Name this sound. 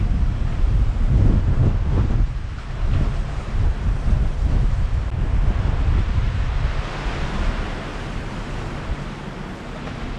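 wind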